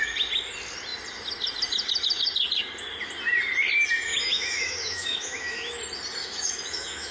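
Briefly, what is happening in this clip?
Several birds chirping and calling, with quick runs of high repeated notes and short whistles, over faint outdoor ambience.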